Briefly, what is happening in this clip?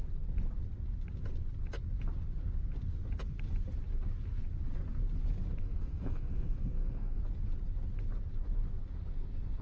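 In-cabin noise of a Maruti Suzuki Ignis crawling in low gear over a rough, rocky unpaved road: a steady low engine and tyre rumble with scattered sharp knocks and rattles.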